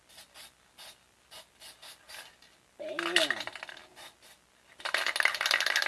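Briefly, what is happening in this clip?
Aerosol spray-paint can being shaken, the mixing ball inside clinking against the metal can: a short run of rattling.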